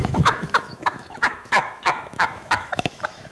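Hearty laughter with quick, repeated hand claps or slaps, about four to five a second, fading near the end.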